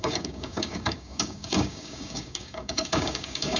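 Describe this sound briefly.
Irregular clicks, taps and light rattles of wires and plastic terminal parts being handled inside an electrical control panel while a phase wire is taken from a terminal block.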